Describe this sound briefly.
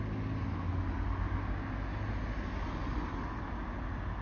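Road traffic.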